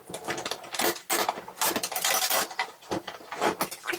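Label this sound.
cordless drill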